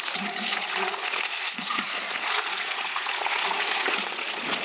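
Whole quails sizzling and crackling in hot oil in a kazan, with a metal slotted skimmer scraping and clinking against the pot as the birds are turned.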